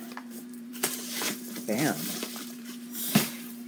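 A paper envelope being handled and closed up, with light rustling, a few soft ticks and one sharp click a little over three seconds in, over a steady low hum.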